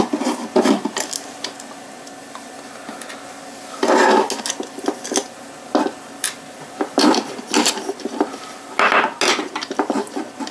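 Small metal screws being undone with a screwdriver from a metal LED floodlight housing and set down on a wooden tabletop: scattered light clicks and clinks, with one longer, louder burst of handling noise about four seconds in.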